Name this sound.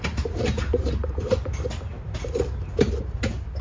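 knife scraping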